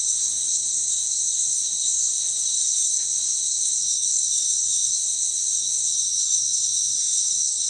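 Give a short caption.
Dense, steady chorus of rainforest insects, a high-pitched ringing in several layers that never lets up. A few faint clicks and three short high tones come and go over it.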